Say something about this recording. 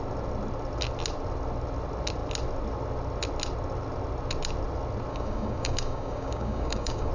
Sound effects > Other mechanisms, engines, machines
MECHClik-Blue Snowball Microphone Plastic, Clicking, Flashlight Nicholas Judy TDC
Plastic clicking like a flashlight.